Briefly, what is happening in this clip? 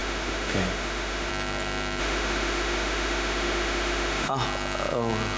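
Steady electrical mains hum from a stage sound system, with a few short, faint snatches of voice now and then.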